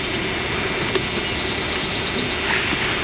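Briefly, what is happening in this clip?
A songbird's rapid, high trill.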